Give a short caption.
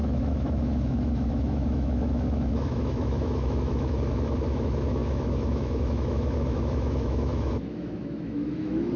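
A 410 winged sprint car's V8 engine running loud and steady right at the microphone.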